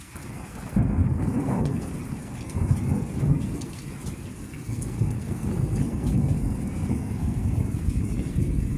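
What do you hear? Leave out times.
Thunderstorm: steady rain hiss, with thunder.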